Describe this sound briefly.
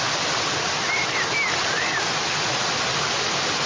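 Steady sound of flowing, falling water.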